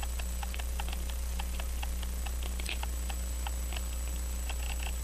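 Steady clockwork ticking, about five ticks a second, with one sharper metallic click about three seconds in, over a constant low hum.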